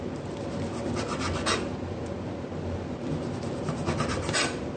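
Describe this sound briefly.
Kitchen handling sounds: rubbing and scraping with scattered light clicks and taps, over a faint steady hum.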